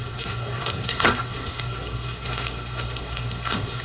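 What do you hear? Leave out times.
Trading cards being handled on a table: scattered light clicks and taps, a few sharper ones, and a couple of brief soft rustles, over a low steady hum.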